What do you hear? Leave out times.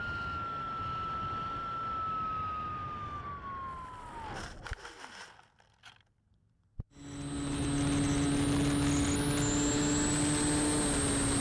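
Bixler 3 RC plane's electric motor and propeller whining, heard from the onboard camera.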